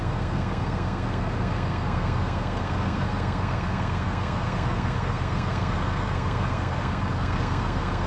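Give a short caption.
International Harvester 1486 tractor's diesel engine running steadily under load while the grain cart's auger unloads corn into a semi trailer, with a steady hiss over the engine.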